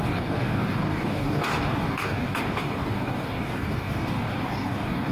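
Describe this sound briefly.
Heritage passenger train running, heard from on board the coaches: a steady low rumble.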